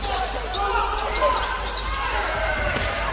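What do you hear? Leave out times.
Live basketball game sound in a large, sparsely filled arena: a ball bouncing on the court, with players and coaches calling out.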